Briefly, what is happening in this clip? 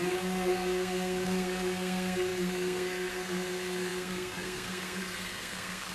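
A woman humming long, low, steady notes with her lips closed: two short notes.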